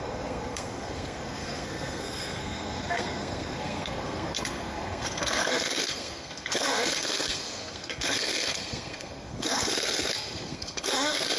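Pneumatic impact wrench hammering the wheel nuts of a front wheel in five short bursts about a second and a half apart, running the nuts down as the wheel is refitted. Steady workshop background noise with a few light clicks fills the first half.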